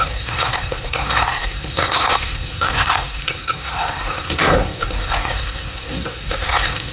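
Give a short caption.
Hands mixing and squeezing raw chicken pieces in a seasoned marinade in a glass bowl: irregular wet squelches and soft clicks.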